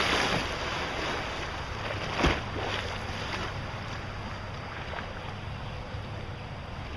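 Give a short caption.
Wind rumbling on the microphone beside moving river water.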